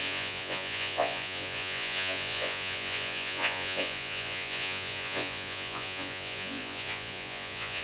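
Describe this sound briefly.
Sliced vegetables and bell peppers stir-frying in sunflower oil in a kadai: a steady sizzle, with a few short scrapes and taps of the spatula against the pan as they are stirred.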